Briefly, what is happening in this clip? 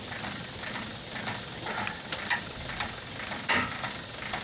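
Irregular clicks and metal clanks of a boat trailer's tongue jack being hand-cranked to lift the trailer.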